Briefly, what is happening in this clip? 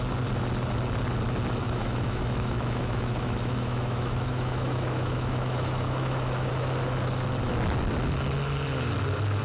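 Loud, steady engine drone of a low-flying aircraft in flight, holding one low pitch.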